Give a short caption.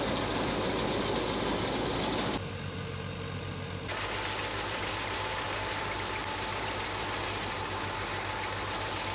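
Tractor-driven Jamil wheat thresher running steadily at work: the tractor engine and threshing machinery make a loud, even drone with a low hum.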